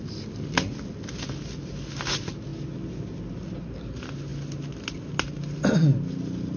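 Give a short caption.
Bubble wrap and plastic packaging crinkling and tearing as a parcel is unwrapped by hand.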